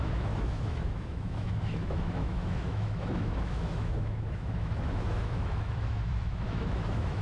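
Wind buffeting the microphone at the bow of a power catamaran running offshore, over a steady low rumble and the rush of water past the hulls.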